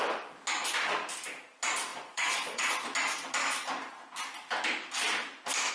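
Small socket ratchet clicking in quick back-and-forth strokes, about three a second, as a bolt in the washing machine's bottom corner is undone.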